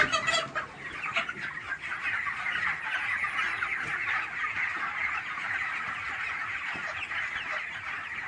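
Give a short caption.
A large flock of broiler chickens calling continuously, a dense chatter of many overlapping calls.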